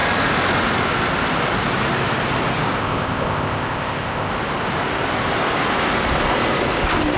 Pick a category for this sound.
Soundscapes > Urban